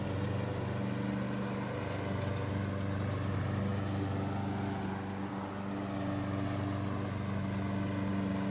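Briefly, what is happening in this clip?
Walk-behind gas lawn mower engine running steadily while cutting grass.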